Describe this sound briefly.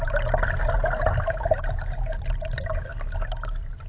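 Muffled water rushing and gurgling against a GoPro Hero3's waterproof housing, held underwater beneath a moving kayak.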